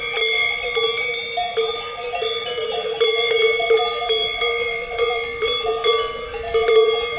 Soundscapes > Nature
campanacci mucche (cow bells)
sound of cows bells in mountain field recorded with my cellphone.
cell-phone, field-recording